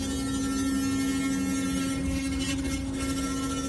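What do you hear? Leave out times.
The spindle of a four-axis CNC router runs at a steady pitch as its router bit carves a block of white foam.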